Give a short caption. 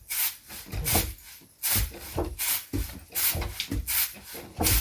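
Paddy being pounded by hand with a wooden dheki lever pounder and an okhli mortar and pestle, dehusking the grain.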